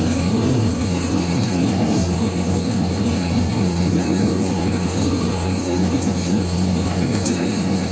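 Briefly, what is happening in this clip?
Cotton candy machine running steadily, its motor-driven spinning head giving an even, unbroken hum.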